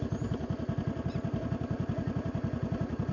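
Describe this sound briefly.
Motorcycle engine running on the move.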